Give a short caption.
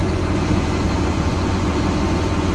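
Bharat Benz sleeper coach driving, heard from the driver's cabin: a steady low engine and road hum.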